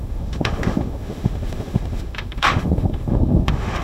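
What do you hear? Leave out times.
Electric anchor windlass hauling in the anchor chain.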